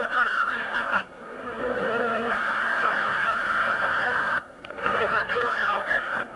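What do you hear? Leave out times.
Fire department dispatch radio traffic: garbled, unintelligible voices through a narrow-band two-way radio, broken by several brief squelch drop-outs between transmissions. A low steady hum sits under some transmissions.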